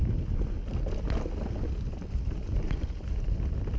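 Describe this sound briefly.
Mountain bike riding fast down a dirt forest trail: wind noise on the microphone and tyres rumbling over the ground, with scattered clicks and knocks from bumps.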